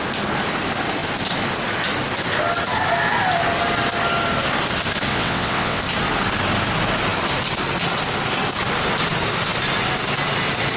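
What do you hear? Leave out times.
Steady rain falling on a wet concrete rooftop and into shallow puddles, with many small drop ticks.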